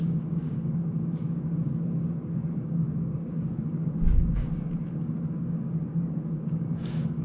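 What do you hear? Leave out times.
Steady low room hum.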